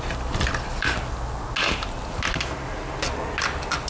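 Irregular small clicks and taps of a soldering iron, a freed metal standoff insert and the plastic prop guard being handled and set down on a wooden cutting board.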